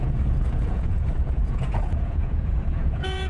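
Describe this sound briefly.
Car engine and road noise heard from inside the cabin while driving, a steady low drone.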